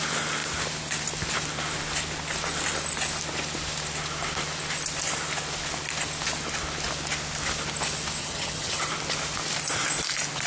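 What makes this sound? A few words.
footsteps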